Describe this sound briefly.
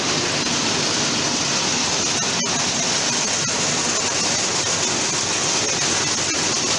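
Bean and pulse thresher running steadily, its drum and fan giving a continuous loud rushing noise.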